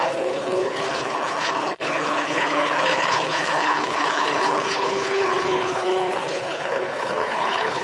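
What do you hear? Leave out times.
Engine and propeller of a large radio-controlled scale Boeing Stearman biplane running in flight overhead, a continuous drone whose note shifts a little as the plane manoeuvres.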